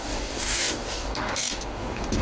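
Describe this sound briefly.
Cardboard shipping carton being opened and handled.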